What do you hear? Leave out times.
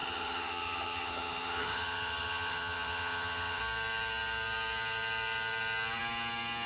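Small brushless motor driving a 3D-printed resin gear pump that is pumping soapy water, a steady electric whine.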